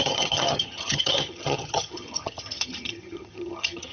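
Hard plastic Transformers Power Core Combiners figures clicking and rattling as they are picked up and handled: a quick flurry of clicks in the first second and a half, then scattered single clicks.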